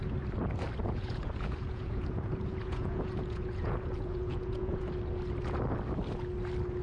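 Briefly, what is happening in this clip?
Wind buffeting the microphone over choppy water slapping against the bow of a kayak, with a steady hum held at one pitch throughout.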